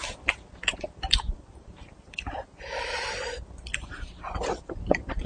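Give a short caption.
Close-up wet chewing and lip-smacking of someone eating a spicy broth dish, many short clicks and smacks.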